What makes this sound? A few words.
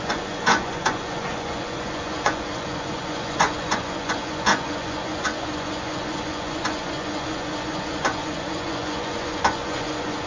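floppy disk drive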